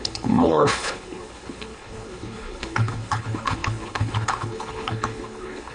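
Typing on a computer keyboard: a quick, irregular run of key clicks starting about two and a half seconds in.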